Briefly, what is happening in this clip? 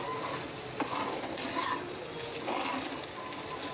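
Spatula stirring and scraping poha around a stainless steel kadai in repeated strokes, with a few sharp knocks of the spatula against the pan, over a faint sizzle from the hot pan.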